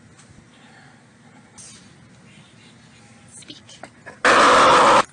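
A seal gives one loud, harsh growl lasting under a second, about four seconds in, over a steady background noise.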